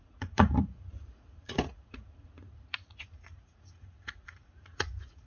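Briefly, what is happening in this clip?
Small plastic gel-polish bottle and jar being handled on a tabletop: a scattering of separate clicks and light knocks as a screw cap goes onto the bottle and a jar is picked up and turned in the hands.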